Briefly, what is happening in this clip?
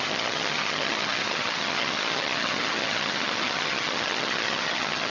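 Mountain valley stream running: a steady, even rush of flowing water at a constant level.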